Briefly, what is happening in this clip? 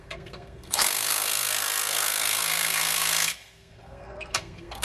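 Cordless impact wrench with a 15 mm socket running down locking nuts on carriage bolts in short runs.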